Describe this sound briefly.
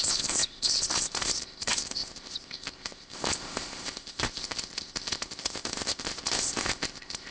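Small plastic LEGO bricks clicking and rattling as they are picked up, pressed together and set down on a hard table.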